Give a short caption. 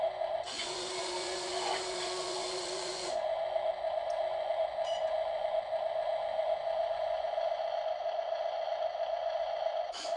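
MODSTER Digger 1:14 RC excavator running, a steady electric whine as its boom and bucket move.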